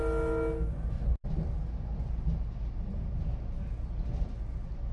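Train horn holding a multi-note chord that ends about a second in, followed after a brief break by a steady low rumble.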